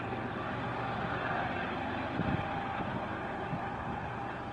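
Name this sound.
diesel locomotive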